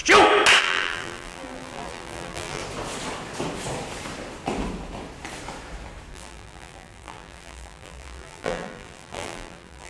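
Two sharp, loud sounds in quick succession about half a second in. After them the hall is quiet apart from a few soft thuds and shuffles of bare feet on foam mats as people walk into line.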